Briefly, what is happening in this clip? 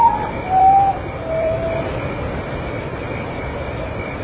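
Common potoo singing: four whistled notes, each lower than the one before.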